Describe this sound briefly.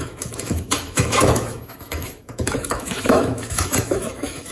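Cardboard packaging being handled and unpacked: rustling and scraping with several sharp knocks.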